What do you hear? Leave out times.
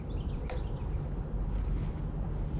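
Field ambience.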